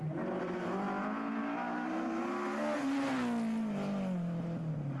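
Rally car engine under hard acceleration through a stage corner. The engine note climbs for about three seconds, then falls away as the car goes off down the road.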